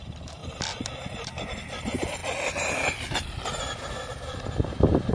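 Brushless motor of a Traxxas Slash 2WD RC truck running on sand paddle tyres, giving a whine that is loudest as it comes close about two and a half seconds in. From about four and a half seconds in, wind buffets the microphone and is the loudest sound.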